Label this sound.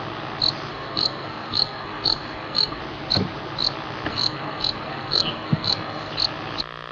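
insect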